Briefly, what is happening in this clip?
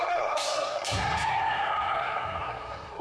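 Kendo practice: several kendoka's long, drawn-out kiai shouts overlapping, cut through by a string of sharp cracks from bamboo shinai strikes and stamping steps on the wooden floor, with a ringing echo after each hit.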